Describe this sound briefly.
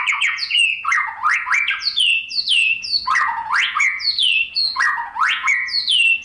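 White-rumped shama singing loudly.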